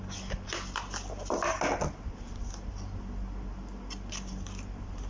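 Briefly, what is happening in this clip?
A Vivo Y20 phone box being handled and opened by hand: scattered light clicks and scrapes of the box parts.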